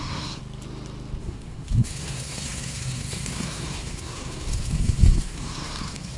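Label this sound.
frying fish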